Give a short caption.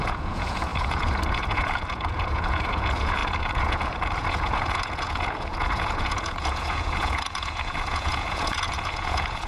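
Wind buffeting the camera's microphone over the rumble and rattle of a Kellys Splash mountain bike's tyres and frame on a fast descent down a rough dirt trail.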